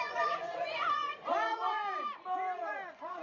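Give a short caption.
Several photographers' voices calling out over one another, repeating her name to get her to look at their cameras.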